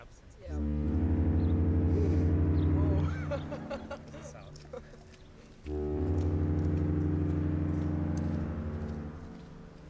Ship horns of Tallinn harbor
short clip of ship horns
Tallinn, Estonia, 6 July 2011